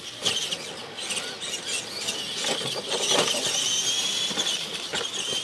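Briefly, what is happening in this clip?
Electric RC monster trucks racing on dirt.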